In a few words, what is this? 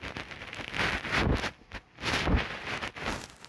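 rustling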